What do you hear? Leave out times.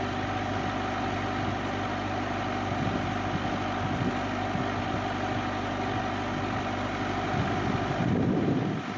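Kubota B7800 diesel compact tractor running steadily while its PTO-driven three-point-hitch post-hole auger turns in the ground.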